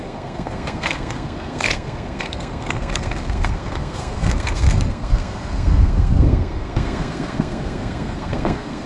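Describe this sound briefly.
Clicks and rattles from a clear plastic tackle box and its lures being handled.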